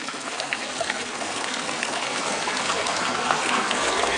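Small mountain brook running low: a steady trickle and rush of water that grows a little louder toward the end.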